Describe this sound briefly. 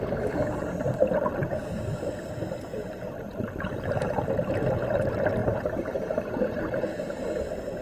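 Underwater scuba-diving sound: a diver breathing through a regulator, with exhaled bubbles rushing and gurgling.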